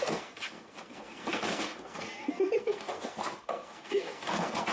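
A dog tearing and crushing a cardboard box with its jaws and paws: repeated bursts of ripping, crumpling cardboard, about five in a few seconds.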